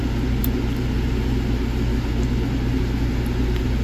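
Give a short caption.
Steady low background rumble, with a few faint sharp clicks from a lock pick working the pins of a Zeiss Ikon TK5 dimple lock.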